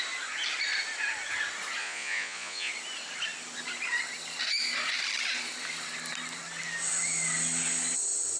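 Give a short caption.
A chorus of many birds chirping and calling together.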